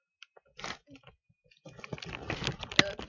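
Thin plastic water bottle crinkling and crackling in the hands as it is drunk from: a few faint clicks at first, then dense, loud crackling with sharp snaps from about one and a half seconds in.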